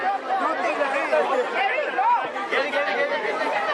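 A crowd of voices chattering over one another, many people talking and calling out at once.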